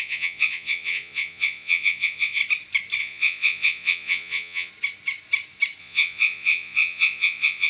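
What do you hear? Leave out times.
Squirrels chattering.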